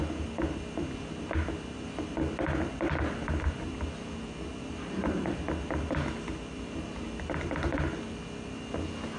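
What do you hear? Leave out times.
Fingers patting and pressing soft flour-and-parsley dough flat in a nonstick frying pan.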